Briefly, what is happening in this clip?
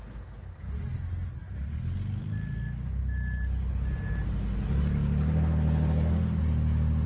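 Heavy diesel construction machinery running.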